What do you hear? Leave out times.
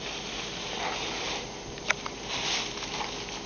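Scraping and rustling of a cat moving about in a plastic litter box.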